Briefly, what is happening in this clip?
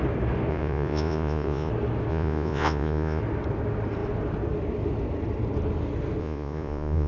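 Steady low drone of a double-decker coach bus on the move, heard inside the cabin: engine and road noise.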